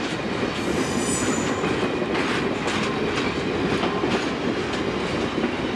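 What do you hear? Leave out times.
Amtrak passenger train approaching and passing.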